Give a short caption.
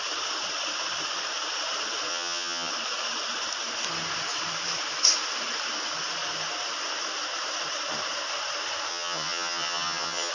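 Steady rushing hiss of an electric fan's air blowing across a phone microphone, with a faint uneven low thrum and two brief clicks.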